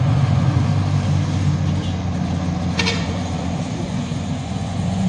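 A motor vehicle's engine running at a low steady hum, fading somewhat after about four seconds. A brief high-pitched chirp cuts through about three seconds in.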